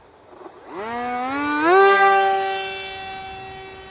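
Brushless outrunner motor (Turnigy Aerodrive D2826-10, 1400 kV) spinning a 7.5-inch propeller on a foam-board RC plane, throttled up for a hand launch. It is a whine that rises in pitch in two steps about a second in and is loudest near two seconds. It then holds a steady pitch and fades as the plane flies off.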